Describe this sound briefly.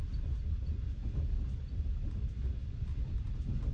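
Steady low rumble of a passenger train's carriage running along the track at speed, heard from inside the carriage, with faint light ticks now and then.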